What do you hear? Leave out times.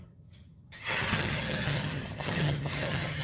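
Battery-powered toy excavator driving along.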